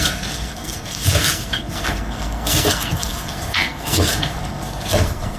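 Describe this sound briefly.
Kitchen knife chopping a heap of fresh leafy greens on a plastic cutting board.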